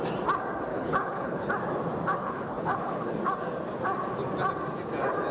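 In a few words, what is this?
dog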